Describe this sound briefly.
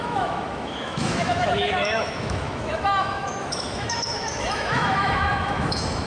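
A basketball bouncing on a hardwood gym floor during play, mixed with players' calls.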